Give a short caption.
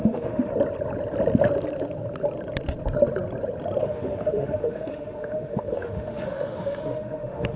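Water sound picked up by a diver's camera in an underwater housing.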